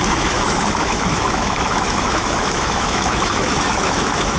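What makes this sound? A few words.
stream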